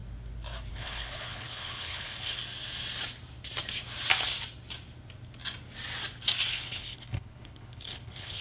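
Excel Fit Grip craft knife slicing through foam board: a scratchy, tearing hiss in several drawn strokes with short pauses between, the longest about a second in.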